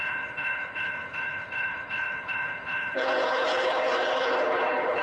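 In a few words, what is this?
train horn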